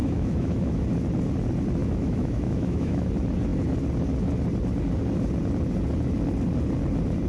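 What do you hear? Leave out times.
Cabin noise inside a KLM Boeing 737-800 climbing out after takeoff: a loud, steady rush of the CFM56 jet engines and airflow.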